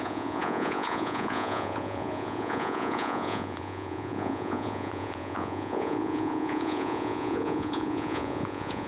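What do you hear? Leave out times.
Komatsu PC220 diesel excavator running steadily, its engine and hydraulic tones shifting in pitch as the bucket works through brush. Several sharp cracks and knocks break through as branches snap and the bucket strikes.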